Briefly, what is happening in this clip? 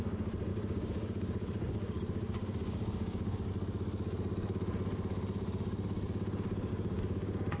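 Sierra Cars 700R buggy's engine idling steadily, a low even drone with no revving.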